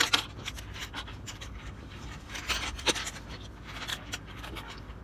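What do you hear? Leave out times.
Plastic LEGO Ninjago bricks being handled and snapped together on a wooden tabletop: a rapid, irregular series of small clicks and taps.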